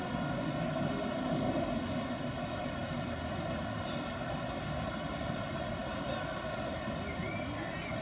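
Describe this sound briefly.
Rushing whitewater on a canoe slalom course's rapids, with a steady droning hum running underneath.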